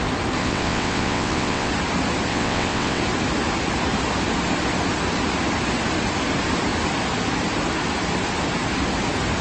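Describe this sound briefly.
Heavy rain pouring down in a steady, dense hiss.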